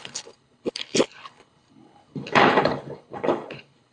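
Small clicks and taps of tools and steel parts being handled on a wooden desk while a detent is fitted into an AR-10 adjustable gas block, with a louder scraping bump about two and a half seconds in and a smaller one a second later.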